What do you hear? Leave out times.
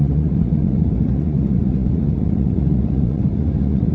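Steady low rumble of an Airbus A320neo's cabin in flight: engine and airflow noise heard from a window seat over the wing.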